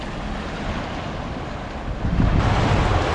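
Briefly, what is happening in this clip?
Small ocean waves washing over a dark volcanic-rock shoreline, with wind buffeting the microphone.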